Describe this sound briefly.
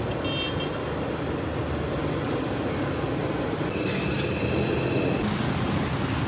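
Steady road traffic noise from a busy street.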